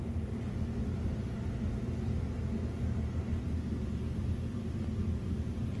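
Palmgren 6-inch variable-speed bench buffer running steadily at about 1800 rpm, its cotton buffing wheel spinning, with a knife handle held against the wheel for polishing.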